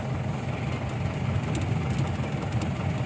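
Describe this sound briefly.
Steady engine and road rumble heard from inside a moving vehicle.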